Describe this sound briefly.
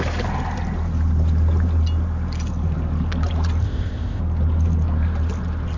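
Boat engine idling with a steady low hum, while water sloshes and gurgles against the hull, with a few light knocks.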